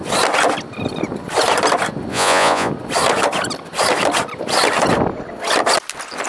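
Wooden roof sheathing panels scraping and sliding against each other as sheets are dragged across a stack in a pickup bed, in a series of rough swishes about once a second.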